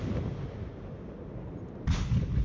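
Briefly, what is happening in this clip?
Fireworks display: aerial shells bursting.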